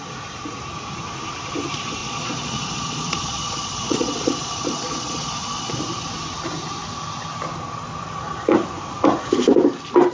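A small metal pry tool working at the seam between a 1999 Nissan Maxima EGR valve's stepper motor and its coolant housing to separate them: a few soft taps and scrapes, then a quick run of sharp clicks and knocks over the last two seconds.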